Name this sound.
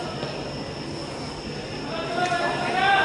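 stadium crowd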